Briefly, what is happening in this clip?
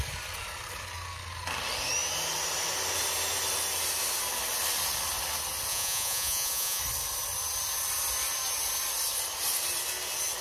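Electric power saw cutting wood.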